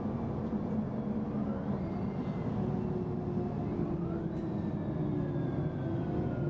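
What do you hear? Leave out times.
Mercedes-Benz Citaro G articulated bus heard from inside the passenger cabin: the OM 457 diesel engine hums steadily.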